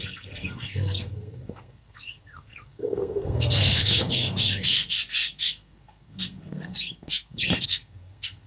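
A flock of budgerigars chattering, many short chirps and squawks overlapping, busiest and loudest about three to five seconds in.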